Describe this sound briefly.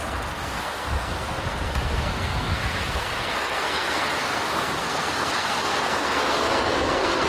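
Boeing 747-8 freighter's four GEnx turbofans running as it passes low overhead on landing approach.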